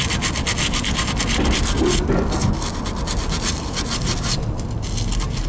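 Sandpaper rubbed by hand over a painted brake caliper to strip the paint, in rapid back-and-forth scraping strokes that are strongest for the first couple of seconds and then ease off. The sandpaper is worn and falling apart.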